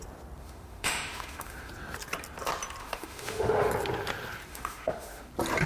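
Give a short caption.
Hand work on a bare Honda K-series engine: clicks, rattles and scraping as the wiring harness and its plastic connectors are unclipped and pulled off.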